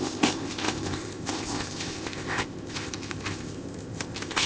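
Plastic packaging crinkling and rustling in irregular crackles as hands pull open and smooth out a bubble-lined plastic mailer.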